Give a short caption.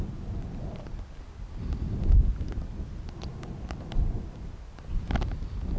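Strong wind buffeting the microphone in gusts.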